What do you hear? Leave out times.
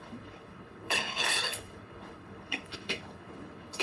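Metal fork and spoon clinking and scraping on a ceramic dinner plate during eating.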